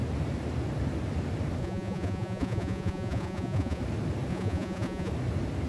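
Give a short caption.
Steady rush of a fast-flowing mountain river, an even, unbroken wash of water noise.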